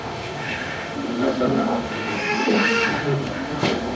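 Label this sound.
wailing call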